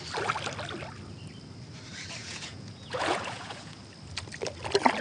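A hooked smallmouth bass thrashing and splashing at the surface beside the kayak about three seconds in, with water lapping and sloshing around the hull, followed by a few light clicks.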